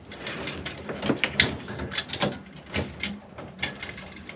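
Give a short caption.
Pliers working electrical wires in a wall switch box: a quick run of irregular clicks, snips and metal scrapes.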